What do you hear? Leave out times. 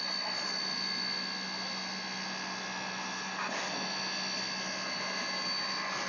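Chinese SY-class Mikado steam locomotive letting off steam.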